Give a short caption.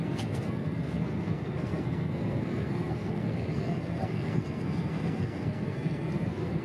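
Steady cabin noise of a Boeing 787 Dreamliner in cruise, heard from inside the cabin: an even, unbroken rush of airflow and its Rolls-Royce Trent 1000 engines, with a faint steady whine above it.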